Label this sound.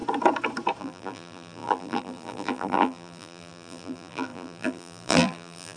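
vacuum cleaner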